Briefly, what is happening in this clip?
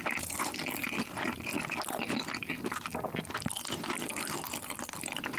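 Close-miked crunching and chewing of galbi-sauced fried chicken.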